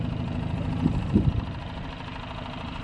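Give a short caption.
Small Honda four-stroke outboard motor running steadily at slow trolling speed, with a few short low thumps over the hum.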